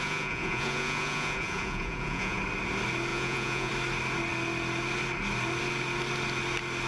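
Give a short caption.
Street stock race car's V8 engine heard from inside the cockpit, at full throttle on the straights and backing off into each turn.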